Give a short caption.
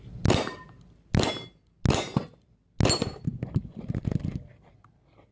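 Revolver fired in a course of fire, about eight shots in uneven groups.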